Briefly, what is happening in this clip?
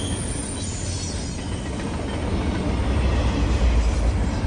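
Empty intermodal well cars of a long freight train rolling past, wheels rumbling on the rails.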